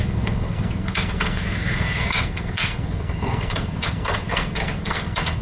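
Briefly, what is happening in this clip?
Benchtop band saw being slid and positioned on its mounting table by hand.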